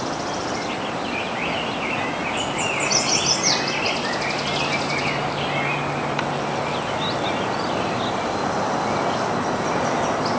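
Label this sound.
songbird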